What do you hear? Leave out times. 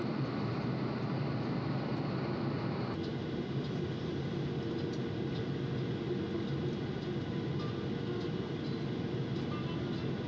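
Steady rushing hum inside the cabin of a Boeing 737-800 descending on approach to land: its CFM56-7B engines and the airflow past the fuselage, holding an even level throughout.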